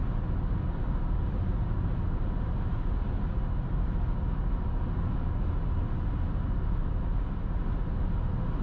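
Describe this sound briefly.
Steady road noise of a moving car heard from the dash.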